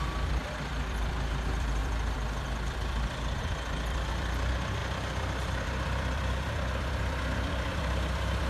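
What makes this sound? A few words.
backup alarm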